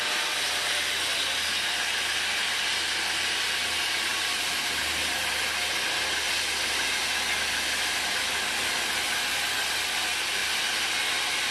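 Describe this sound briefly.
Homemade band sawmill running with its blade cutting lengthwise through a teak log: a steady hiss of sawing over the machine's running noise.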